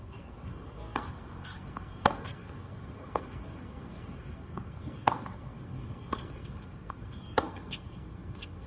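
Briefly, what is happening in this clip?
Tennis balls struck back and forth in a baseline rally on a hard court.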